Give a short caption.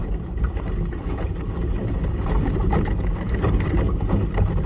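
Gusty wind buffeting the camera and choppy water slapping against a small boat's hull: a steady low rumble that swells and dips with the gusts.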